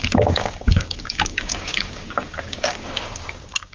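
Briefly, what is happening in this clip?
A person chewing and biting into grilled chicken, with close, irregular wet mouth clicks.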